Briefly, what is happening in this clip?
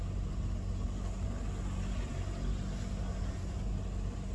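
Car driving slowly on a dirt track, heard from inside the cabin: a steady low engine hum with tyre rumble.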